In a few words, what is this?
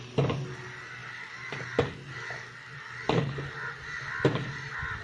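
mangoes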